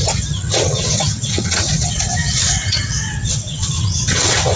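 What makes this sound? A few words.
rooster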